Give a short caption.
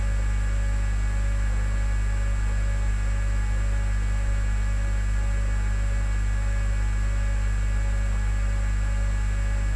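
Steady electrical hum: a strong low drone with several thin, unchanging higher tones and a faint evenly pulsing tone, with no other events.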